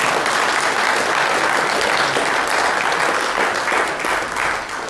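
Small group of people applauding, many hands clapping together, thinning out near the end.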